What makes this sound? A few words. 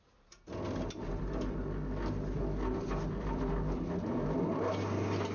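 grain mill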